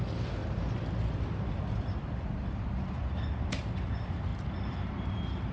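Norfolk Southern intermodal freight train rolling past: a steady low rumble of the cars running on the rails, with one sharp clack about three and a half seconds in.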